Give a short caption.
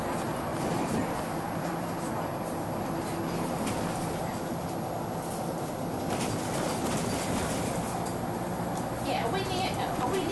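Interior of a Wright Solar single-deck bus on the move: the diesel engine runs steadily through its ZF automatic gearbox, with road noise and a few brief knocks and rattles from the doors and fittings.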